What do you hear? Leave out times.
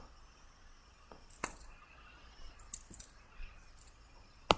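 Scattered faint clicks and taps from a computer drawing setup: the mouse or stylus working as the lines are drawn. About half a dozen sharper clicks among fainter ones, irregular, over near silence.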